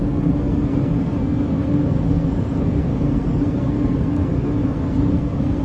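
Steady mechanical hum with a constant low tone, holding at an even level throughout.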